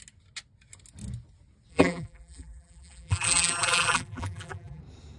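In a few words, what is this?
impact driver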